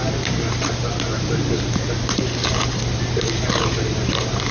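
Sticky slime being handled: faint, sharp clicks and pops, about seven scattered over a few seconds, over a low steady hum.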